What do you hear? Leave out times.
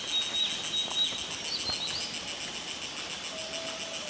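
Forest ambience: a steady, high-pitched insect drone that goes on throughout, with short chirping bird calls repeating over it.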